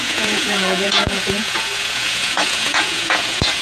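Squash and string beans sizzling in a metal wok as a metal spatula stirs them. The spatula scrapes and clanks against the pan about seven times over the steady hiss of frying.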